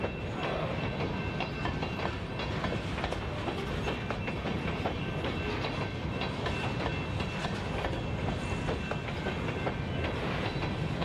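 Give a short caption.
Covered hopper cars of a unit grain train rolling past on jointed rail: a steady rumble with the clickety-clack of wheels crossing the rail joints.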